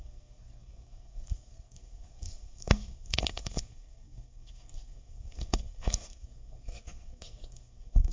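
Handling noise from a smartphone held and shifted in the hand while filming: scraping and rubbing with scattered clicks, then two heavy knocks near the end.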